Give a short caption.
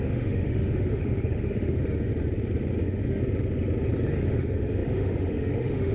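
Yamaha Grizzly 700 ATV's single-cylinder four-stroke engine running steadily under way on a trail.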